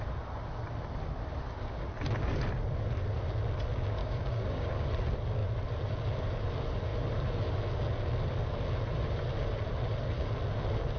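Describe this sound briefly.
Steady rushing of wind over the microphone and bicycle tyres on the road while cycling.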